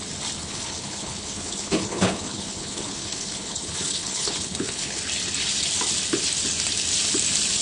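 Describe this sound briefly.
Ground chicken sizzling in hot oil in a frying pan.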